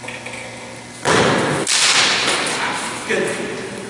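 Two sharp strikes about half a second apart, practice broadswords clashing in an exchange, each ringing out and fading slowly in the echoing gym hall.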